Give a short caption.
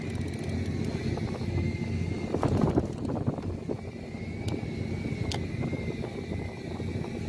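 A fishing boat's engine running steadily with the wash of sea water, under a faint whine that wavers up and down in pitch.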